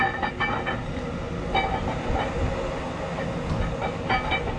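Steel camshaft clinking against the cam bearings and block as it is turned and slid out of a diesel engine, a handful of short metallic knocks that each ring with the same tone, over a steady low rumble.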